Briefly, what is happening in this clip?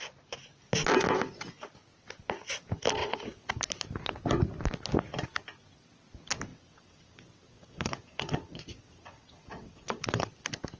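Handling noise from a smartphone being picked up and set back in place.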